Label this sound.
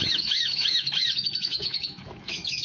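budgie chicks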